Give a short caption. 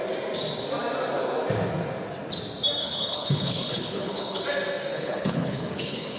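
A basketball bouncing on a hardwood court during play, with players' and coaches' voices calling out, all echoing in a large sports hall.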